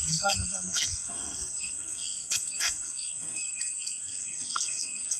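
Steady high-pitched insect drone, with a few brief clicks over it.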